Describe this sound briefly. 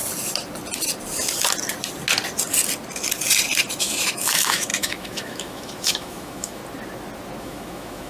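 Playing cards being handled and worked by hand on a cutting mat: scattered light clicks and rustles.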